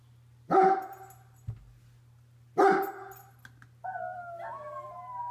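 German Shepherd barking twice, two single loud barks about two seconds apart, then from about halfway through a long, wavering howl that slides up and down in pitch.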